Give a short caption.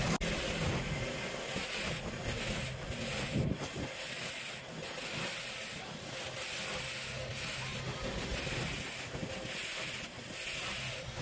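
Bench grinder's wire wheel brush spinning while a turbocharger turbine wheel and shaft is held against it to scrub it clean.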